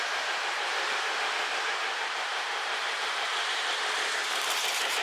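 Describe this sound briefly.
Lionel electric toy train running on metal track: a steady whir of motor and wheels.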